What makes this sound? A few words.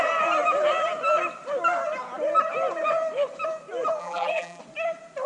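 beagle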